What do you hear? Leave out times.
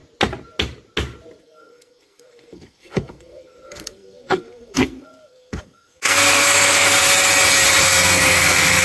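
Hammer blows on a wooden pallet, about a dozen irregular strikes.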